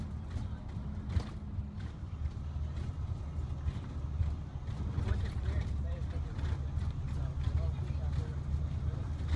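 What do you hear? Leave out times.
Diesel engine of a 2006 IC CE300 school bus, an International DT466E, running steadily at cruising speed, heard from inside the bus, with a low even drone and occasional sharp clicks.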